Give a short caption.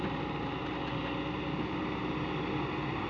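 JCB tracked excavator's diesel engine running steadily while it digs and loads a dump truck, with a steady whine over the engine noise.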